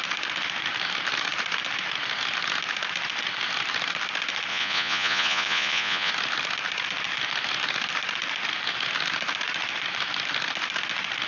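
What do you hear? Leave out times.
Long string of HO-scale coal hopper cars rolling past on model railroad track: a steady, dense clatter of small wheels clicking and rattling on the rails.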